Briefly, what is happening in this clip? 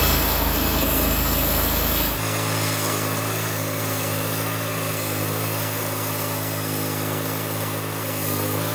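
Mister Sawmill Model 26 bandsaw mill's engine being cranked and started: a brief burst of cranking.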